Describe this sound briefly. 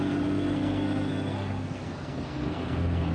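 Semi-truck diesel engine heard from inside the cab, pulling under load.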